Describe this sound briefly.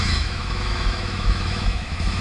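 A loaded dual-sport motorcycle riding slowly through a shallow, rocky creek, its engine running under a steady low rumble while water splashes around its wheels.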